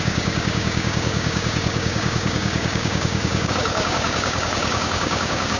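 Engine-driven irrigation pump running with a steady low beat of about ten pulses a second, over the rush of water pouring from its wide outlet pipe into a lined pond. About three seconds in, the engine beat fades and the rushing water carries on with a faint high whine.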